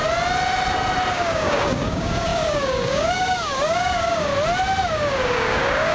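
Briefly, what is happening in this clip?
Racing quadcopter's brushless motors and props whining, the pitch rising and falling constantly with the throttle.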